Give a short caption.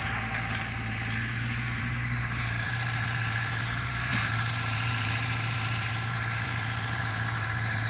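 Hydraulic excavator's diesel engine running steadily at work, a constant drone with a few knocks from the digging gear.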